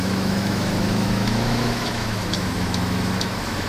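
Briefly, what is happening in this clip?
Subaru Impreza WRX STi (GC8) turbocharged flat-four engine running under way, heard from inside the cabin with tyre and road noise.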